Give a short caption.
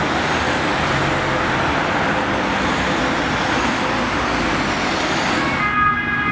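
Loud road traffic noise.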